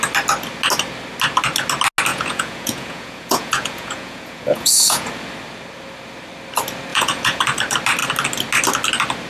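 Typing on a computer keyboard: a quick run of keystrokes, a pause of a few seconds, then a second run, ending with one louder click.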